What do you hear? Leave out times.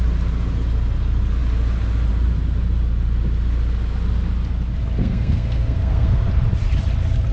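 Catamaran's engine running under way, a steady low rumble.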